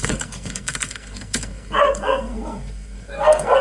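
Computer keyboard typing: quick runs of sharp key clicks in the first second and a half. About two seconds in, and again near the end, come louder, uneven sounds that are not key clicks.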